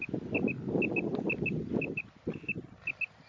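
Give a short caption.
Quail calling.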